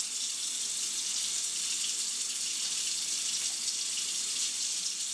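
Kitchen faucet running steadily, its stream of water splashing into the sink basin.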